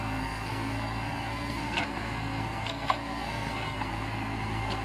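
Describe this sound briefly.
Case 580D backhoe loader's diesel engine running steadily under hydraulic load while its backhoe arm digs, its pitch shifting slightly as the load changes. A few short sharp knocks.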